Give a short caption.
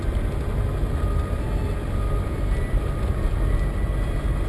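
Land Rover Defender 110 driving slowly along a rutted grassy dirt track, heard from inside the cab: a steady engine and tyre rumble.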